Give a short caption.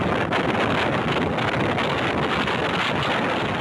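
Typhoon-force wind blasting across a phone microphone: a loud, continuous rushing with rapid gusty buffeting.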